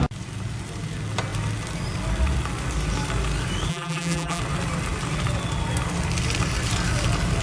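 Bacon slices sizzling in a frying pan on the stove: a steady hiss with scattered light crackles, more of them late on.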